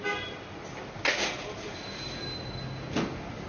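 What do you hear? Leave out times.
A heavy butcher's cleaver chopping beef against a wooden log chopping block.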